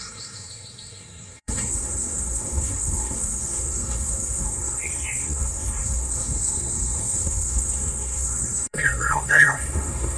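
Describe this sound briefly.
Wild birds calling in trees.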